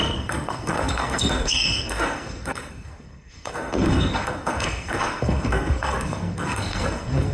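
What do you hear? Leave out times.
Table tennis rally: the ball clicking off the bats and bouncing on the table, each hit a sharp tick with a short ringing ping. The hits come in quick runs.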